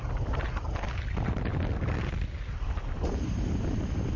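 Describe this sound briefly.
Heavy wind buffeting on the microphone, a loud continuous low rumble, with water rushing and splashing along the hull of a Tornado racing catamaran sailing fast.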